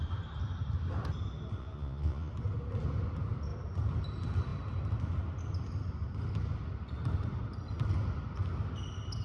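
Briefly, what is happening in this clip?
Basketballs bouncing on a hardwood gym floor in quick irregular thuds, with short high squeaks of sneakers on the court scattered throughout, echoing in a large gym.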